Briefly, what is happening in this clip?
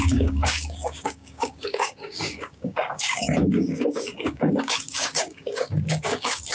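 Close-miked wet chewing and lip-smacking of a person eating baked meat with his hands, with squelchy, sticky sounds of fingers pulling at the meat. The sounds come as a dense run of irregular clicks and smacks.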